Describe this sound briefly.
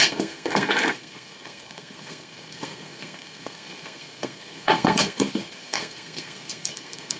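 Scattered clicks, taps and scrapes of a plastic lamp holder, wires and a tester screwdriver being handled while the holder is wired up.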